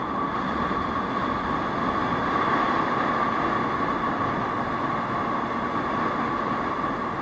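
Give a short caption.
Aprilia SR 150 scooter cruising at speed: steady engine and wind noise, with a steady whine.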